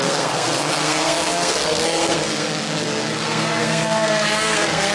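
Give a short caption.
Engines of several compact demolition-derby cars running and revving on a dirt track, their pitches rising and falling as they accelerate and slow, with a few sharp knocks.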